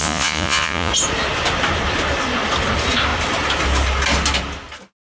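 Pigs inside a livestock transport truck making low grunts, with knocks and clatter against the metal slats and floor over a steady low rumble. The sound cuts out suddenly about five seconds in.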